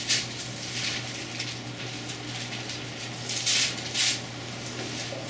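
Bible pages being turned by hand: a few short papery rustles, the loudest two close together about three and a half seconds in, over a steady low electrical hum.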